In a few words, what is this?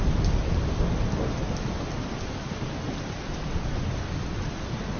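thunderstorm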